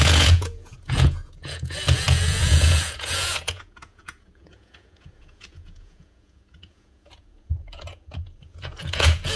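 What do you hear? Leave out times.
A heavy magnetic drill being handled and tipped onto its side on a concrete floor: scattered knocks and thumps of metal.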